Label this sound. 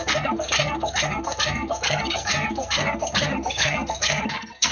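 diesel engine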